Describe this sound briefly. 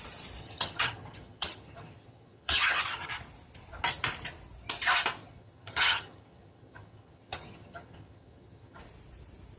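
Rotini pasta being stirred in a stainless steel saucepan: irregular scrapes and clinks of the utensil against the metal pot.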